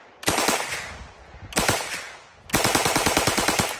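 Beretta 38/42 9mm submachine gun firing on full auto in three bursts, two short and then a longer one of about a dozen shots, each with a fading echo. The rate of fire is low and controllable, roughly ten shots a second.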